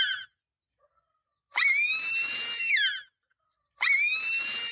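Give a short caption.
Harpy eagle calling.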